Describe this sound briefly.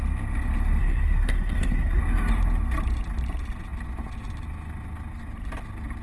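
Land Rover Defender running, heard from inside the cab as a steady low rumble.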